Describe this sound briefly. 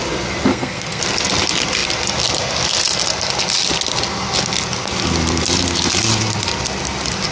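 Plastic salad packaging being handled.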